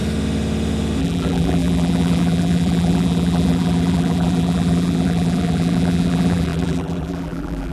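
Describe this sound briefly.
Class 317 electric multiple unit heard from inside the carriage as it moves off along the platform.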